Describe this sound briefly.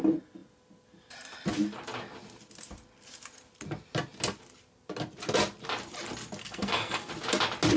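Screwdriver and pry tools working at the lid seam of a small steel Bill Conch gun safe: a busy run of clicks, knocks and metal scrapes as the lid is forced.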